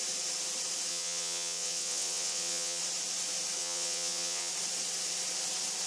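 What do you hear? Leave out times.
CNC vertical machining center running: a loud, steady hiss with a faint hum of several steady tones beneath it.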